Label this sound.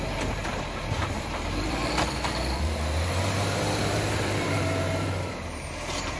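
garbage truck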